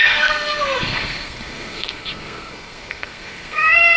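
Cat meowing twice with crow-like calls: one long call falling in pitch at the start, and a second one starting near the end. A short sharp click comes between them.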